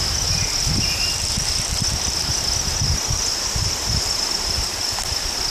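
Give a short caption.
Insects chirring in a steady, high-pitched chorus in summer countryside.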